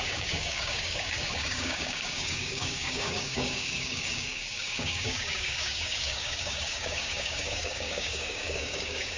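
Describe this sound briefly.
Steady hiss of falling or running water.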